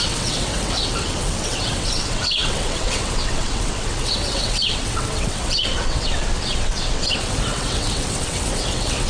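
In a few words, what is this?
bird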